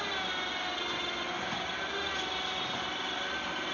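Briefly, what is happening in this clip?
The motor of a truck-bed motorcycle loader running with a steady whine.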